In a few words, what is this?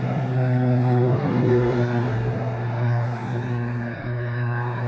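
train horn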